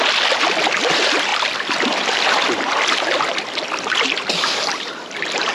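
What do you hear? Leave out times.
Sea water splashing and sloshing right at the surface as a swimmer strokes through it.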